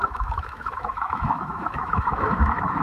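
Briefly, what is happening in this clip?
Water sloshing and gurgling around a snorkeler's camera, over a steady drone.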